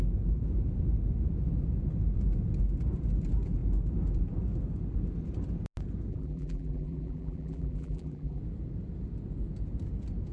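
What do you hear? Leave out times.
Airliner cabin noise during the descent: a steady low rumble of engines and rushing air at a window seat.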